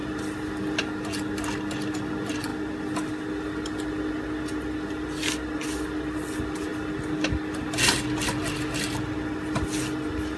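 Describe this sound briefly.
Juki industrial sewing machine running steadily as it stitches through fabric and a paper pattern, with a constant motor hum. A few brief scratchy bursts come through.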